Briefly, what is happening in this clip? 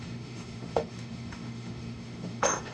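Hard parts and tools clinking and knocking as they are handled on a cluttered workbench: a few light knocks.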